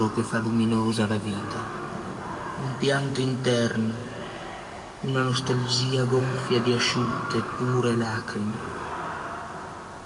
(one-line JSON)
{"title": "central pavilion, Giardini, Venice - Fabio Mauri e Pier Paolo Pasolini alle prove di Che cosa è il Fascismo 1971, 2005", "date": "2015-05-06 18:54:00", "latitude": "45.43", "longitude": "12.36", "altitude": "5", "timezone": "Europe/Rome"}